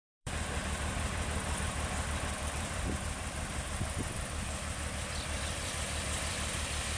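After a brief gap of silence near the start, a truck's engine idles steadily, with a constant hiss over it.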